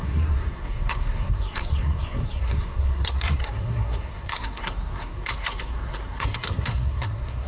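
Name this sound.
metal hardware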